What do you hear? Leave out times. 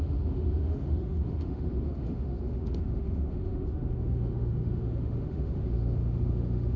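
Low, steady engine and road rumble heard from inside a moving city bus.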